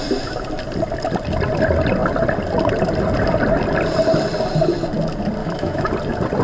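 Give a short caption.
Underwater sound picked up by a diver's camera on a reef: a steady crackling hiss full of fine clicks.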